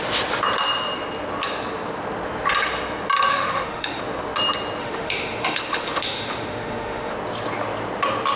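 Irregular metallic clicks and clinks from a ratchet ring spanner and a steel bar working the bolts of an engine's water pump pulley, as the pulley bolts are undone; some clinks ring briefly, with a quicker run of clicks near the end.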